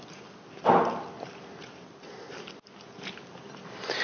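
A spoon stirring an oil-dressed tomato-and-onion salad in a glass bowl: one louder swish about a second in, then faint small clicks and scrapes.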